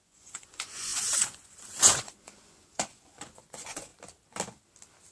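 Rustling and handling noise with several sharp clicks as mascara tubes and packaging are put down and picked up. The loudest click comes about one and a half seconds in, followed by a few shorter clicks and scrapes.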